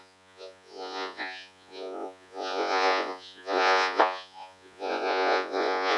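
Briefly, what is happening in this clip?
Scratch-off lottery ticket being scratched by hand.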